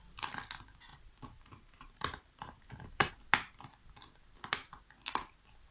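Alaskan Malamute chewing a big turkey bone: irregular sharp crunches of bone about every half second to a second, with softer gnawing between.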